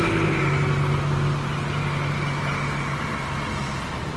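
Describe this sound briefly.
A motor vehicle passing close by.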